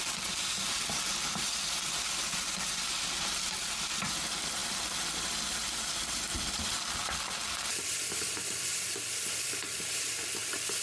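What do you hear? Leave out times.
Onion, garlic and mushrooms sizzling in hot olive oil in a frying pan, stirred with a wooden spatula that scrapes and taps the pan in scattered clicks.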